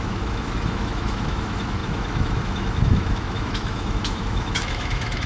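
Steady drone of engine-driven construction machinery running, with a few light clicks about half a second in and again near the three-quarter mark.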